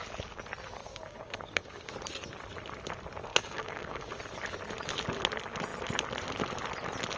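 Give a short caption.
Elephant foot yam pieces parboiling at a rolling boil in a steel kadai, a steady bubbling with many scattered sharp pops and clicks.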